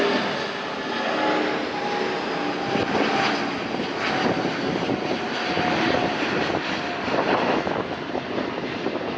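Twin Rolls-Royce Trent XWB turbofans of an Airbus A350-900 at takeoff thrust as the jet climbs out overhead: a loud, steady jet noise with a rough crackle and faint tones that slide a little lower. It eases slightly near the end as the aircraft moves away.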